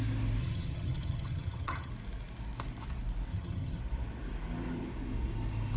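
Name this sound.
room noise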